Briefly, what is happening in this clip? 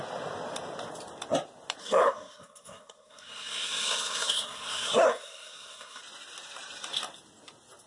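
A dog barking sharply at a remote-control stunt car.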